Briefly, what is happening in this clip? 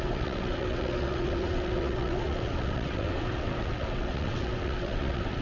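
Steady mechanical drone of building machinery.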